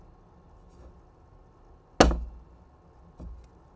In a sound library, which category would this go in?
Sound effects > Objects / House appliances